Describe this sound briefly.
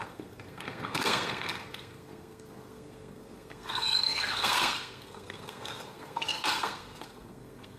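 Folding metal lattice security gate being handled and slid: a series of sharp metallic clanks, about six in all.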